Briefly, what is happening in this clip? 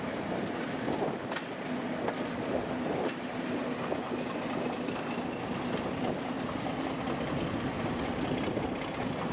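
British Rail Class 31 diesel locomotive 31452 running with a train, heard from the open window of the carriage behind. Its English Electric V12 engine gives a steady drone over continuous wheel-on-rail noise.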